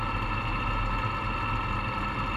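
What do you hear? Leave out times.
Modified race car's engine idling steadily with no revving, heard from inside the cockpit.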